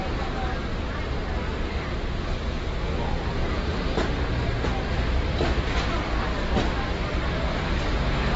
Walking on the streets, Traffic Sound, In the corner of the road, Bakery shop